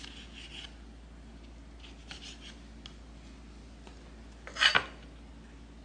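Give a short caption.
Kitchen knife slicing fresh white mushrooms on a wooden cutting board.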